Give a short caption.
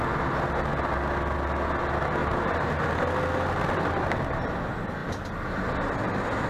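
Engine and road noise of a city BRT bus under way, heard from inside the cabin as a steady low rumble.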